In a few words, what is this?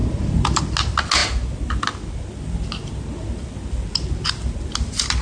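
remote control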